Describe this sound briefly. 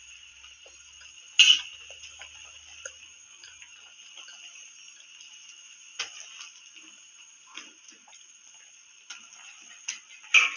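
Water boiling in a wok around a block of instant noodles, with a steady hiss and soft ticking of bubbles.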